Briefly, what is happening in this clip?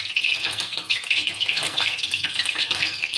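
Steady high crackling hiss of hot cooking oil in a kadhai on a lit gas burner, heating for deep-frying kachori.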